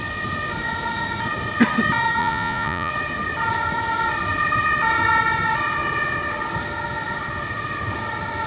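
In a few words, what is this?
train wheels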